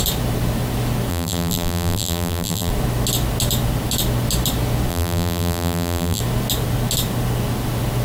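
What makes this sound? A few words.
clicks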